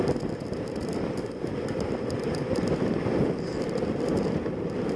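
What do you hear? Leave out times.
Motorcycle riding noise picked up by an on-board camera: the engine running at road speed under rushing wind.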